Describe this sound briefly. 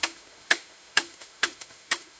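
Dry bamboo stalks and leaves knocking and crackling underfoot and under a pole as someone works through a heap of cut bamboo: a run of sharp clicks.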